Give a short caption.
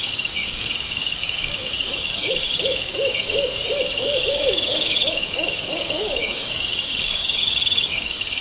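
Crickets chirping in steady, evenly repeated pulses over a continuous high hiss.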